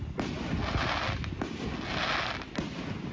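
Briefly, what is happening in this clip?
Aerial firework shells bursting overhead: about five sharp bangs at uneven spacing, with two stretches of hiss between them.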